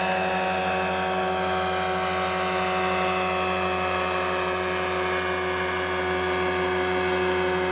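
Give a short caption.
Powered parachute's engine and caged pusher propeller running steadily in flight, a continuous droning buzz.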